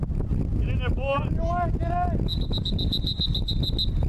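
A referee's pea whistle blown about two and a half seconds in, a high trilled blast lasting about a second and a half, likely stopping the play. Before it, voices shout, over a steady low rumble of wind on the microphone.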